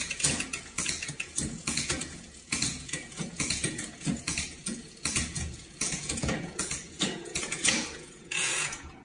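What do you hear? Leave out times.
SRAM Eagle 12-speed mountain bike drivetrain turned over by hand on a stand: the chain runs over the cassette and through the new rear derailleur's pulleys, with clicks as it shifts up and down the cogs.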